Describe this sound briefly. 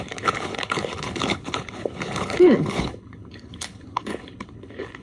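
Crunchy Doritos tortilla chips being bitten and chewed.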